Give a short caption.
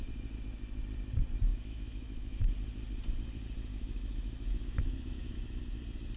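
Motorcycle engine running while riding.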